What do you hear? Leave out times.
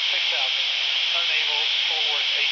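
Air traffic radio voices received in AM on a handheld ham radio and heard through its speaker: clipped, muffled voices under a steady hiss of static.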